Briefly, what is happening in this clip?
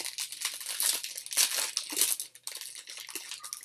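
Foil trading card pack wrappers being torn open and crinkled by hand, in four bouts of crackling with short pauses between, along with the cards inside being handled.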